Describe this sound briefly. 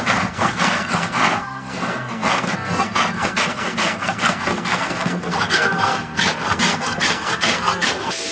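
Hand plane shaving a curved wooden kayak frame strip in quick repeated strokes.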